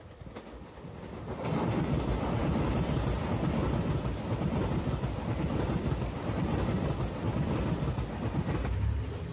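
JR Shikoku 2700 series diesel limited-express train passing close by at speed. It is loud from about one and a half seconds in and eases off near the end.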